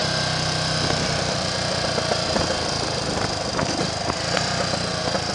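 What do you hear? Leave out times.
Triumph Trials Cub's single-cylinder four-stroke engine running under way with a rapid, even beat, under a steady rush of wind noise on the handlebar-mounted microphone.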